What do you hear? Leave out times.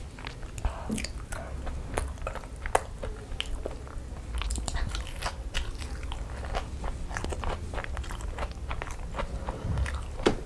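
Close-miked biting and chewing of Cheetos-crusted fried cheese balls.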